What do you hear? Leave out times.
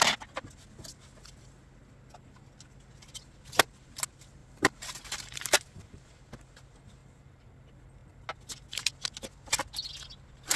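Household items being pulled out of a kitchen under-sink cabinet: irregular knocks, clunks and short rustles as things are picked up, bumped and set down, over a steady low hum.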